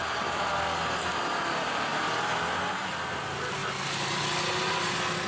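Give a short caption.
Side-by-side UTV engine running while driving along a trail, its pitch rising and falling with the throttle.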